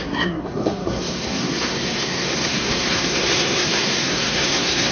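Thin-sliced beef sizzling as it is scraped into a very hot wok to sear, the hiss building steadily after about a second. A few light clicks of the utensil against the glass bowl at the start.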